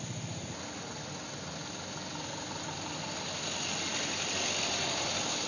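Road traffic: vehicle engines running slowly and idling as cars and trucks move through one at a time, with a steady hiss behind them. An engine throbs low near the start, and the noise grows a little louder toward the end.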